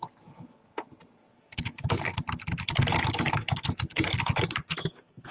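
Typing on a computer keyboard: a few scattered keystrokes, then a fast run of typing lasting about three seconds, then a few more keystrokes near the end.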